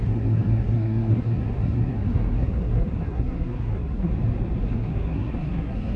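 Steady cabin noise of a moving vehicle: an even low engine and road rumble with a hum underneath.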